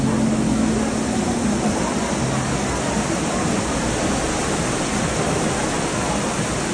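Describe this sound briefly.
Water pouring and splashing at a decorative wooden water wheel.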